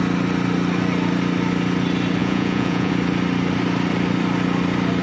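Small petrol engine of a portable hydraulic power pack running steadily, driving the hydraulic rerailing jacks under a derailed railway wagon.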